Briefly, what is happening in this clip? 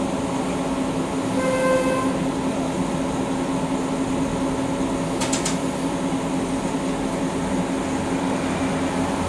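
NGT8B tram standing still, its electrical equipment and ventilation giving a steady hum.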